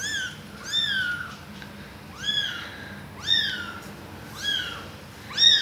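Newborn kitten mewing: six short, high calls that each rise and then fall, the last one the loudest.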